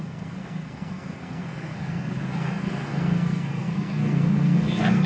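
A motor vehicle's engine running steadily, growing louder over the last couple of seconds as it draws closer, over general street noise.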